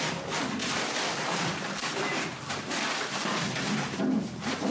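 Young puppies scampering and tussling on loose newspaper, with irregular rustling and crinkling of the paper. Short low-pitched puppy vocalizations come in near the end.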